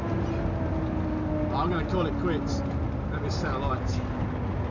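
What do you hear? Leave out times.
Truck engine droning steadily with road noise, heard inside the cab at highway speed.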